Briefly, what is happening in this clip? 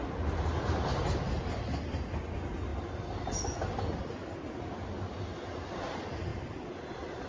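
Freight train of autorack cars rolling past close by: a steady, loud rumble of steel wheels on rail with recurring clickety-clack as the wheel sets go by.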